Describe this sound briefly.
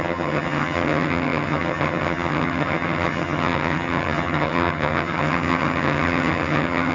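Unlimited hydroplane's turbine engine running at racing speed, heard close up from on board: a steady drone that wavers and edges up in pitch, over heavy rushing wind and water spray.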